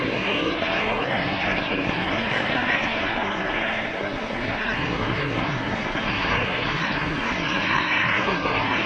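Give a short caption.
Twin turbofan engines of an Airbus A320-family airliner running at taxi idle, a steady jet whine and rush.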